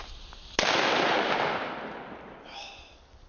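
A Funke Super Böller 2 firecracker goes off about half a second in with one sharp, loud bang. Its echo rolls on and fades away over the next two seconds.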